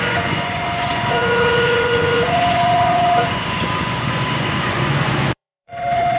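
Level-crossing warning signal sounding a two-tone alarm, a higher and a lower tone alternating about once a second, warning of an approaching train. It pauses briefly past the middle, and the sound drops out for a moment near the end before the alternating tones start again.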